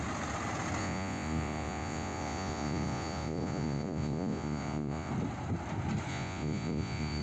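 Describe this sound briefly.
WM-15A track motor trolley and its ballast hopper wagon rolling past: a steady rumble of wheels on rail with irregular clicks and knocks over joints and points.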